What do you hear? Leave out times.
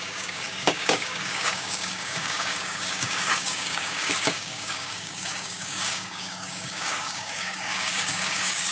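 Food sizzling in a hot wok while a spatula turns it, scraping and knocking against the pan.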